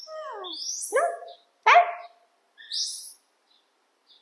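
Baby macaque calling: three short cries falling in pitch, about a second apart, mixed with thin high squeaks.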